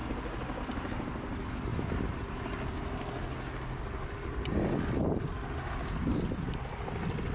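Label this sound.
engine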